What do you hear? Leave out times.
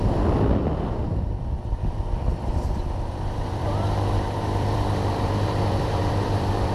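Mondial Turbine fairground ride in motion, heard from on board.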